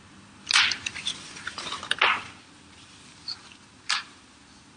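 Picture book pages being turned by hand: three short, quiet paper rustles and flicks about a second and a half apart.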